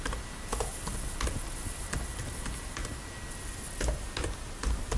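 Computer keyboard being typed on slowly: scattered, irregular single key clicks, faint.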